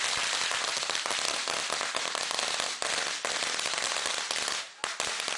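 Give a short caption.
A long string of Chinese firecrackers going off in rapid, continuous bangs.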